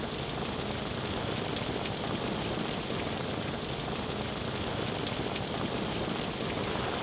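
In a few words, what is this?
rain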